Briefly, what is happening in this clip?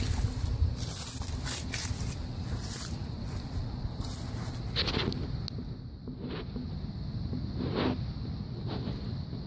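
Scattered short rustles and crunches of dry leaves and grass underfoot as the cat and the person filming walk across the lawn, over a steady low rumble of wind on the microphone.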